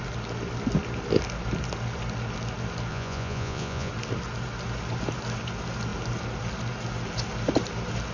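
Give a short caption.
A litter of five-week-old French bulldog puppies lapping and smacking at wet puppy mush in a stainless steel feeder bowl, with scattered small clicks over a steady low hum.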